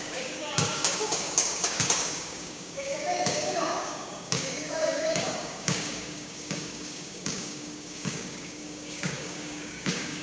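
Basketball bouncing on a hard court floor, with a few scattered thuds early on. From about halfway through it becomes a steady dribble of roughly one bounce per second, echoing under a large roof, while players shout.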